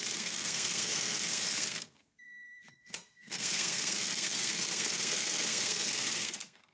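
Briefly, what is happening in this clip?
Lego pneumatic engine running fast on compressed air, a rapid clatter of valves and puffing exhaust air that stops and starts again several times as the air valve is switched.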